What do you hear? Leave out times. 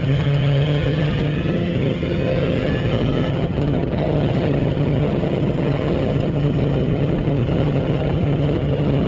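Motorcycle engine accelerating through the gears, its pitch climbing, dropping at each shift and climbing again.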